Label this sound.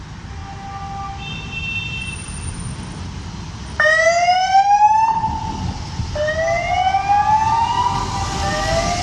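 police siren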